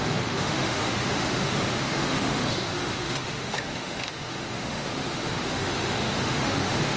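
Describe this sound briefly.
Steady hiss and hum of an automated fiber placement robot laying dry carbon fiber with laser heating.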